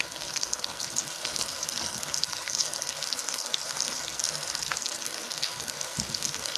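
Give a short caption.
Spinach pakora batter deep-frying in hot oil.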